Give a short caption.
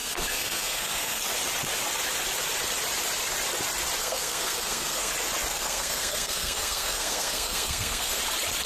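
Gorge stream running and trickling steadily over rocks.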